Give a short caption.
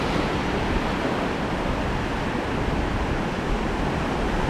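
Surf breaking and washing up a sandy beach, a steady rush of water, with wind on the microphone.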